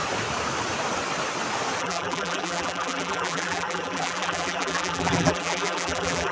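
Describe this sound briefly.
Tall waterfall plunging down a cliff into a rocky pool: a steady, even rush of falling water.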